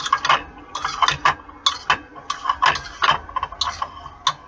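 Metal spoon clinking against a ceramic bowl while stirring diced tomatoes: quick, irregular clinks, several a second.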